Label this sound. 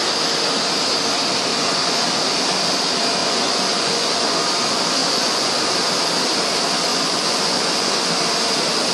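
printing press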